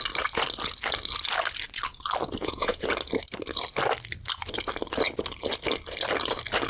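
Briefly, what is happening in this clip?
A person chewing a mouthful of spicy seafood boil with wide glass noodles close to the microphone.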